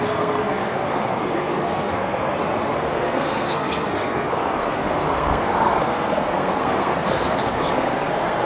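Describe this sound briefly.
Insects chirring in one steady high-pitched tone.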